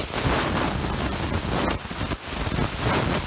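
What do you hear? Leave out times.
Lathe spinning a CA-patched Alumilite resin pen blank while a turning tool cuts its surface.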